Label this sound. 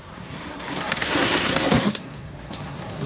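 mountain bike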